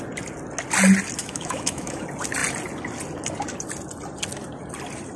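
Sea water sloshing and trickling against the hull of a small outrigger boat, with scattered drips and small clicks. One louder knock about a second in.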